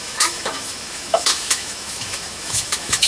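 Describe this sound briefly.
Stainless-steel ladle and plates clinking and tapping irregularly as curry and rice are served from a steel pot, with a few sharper, ringing clinks.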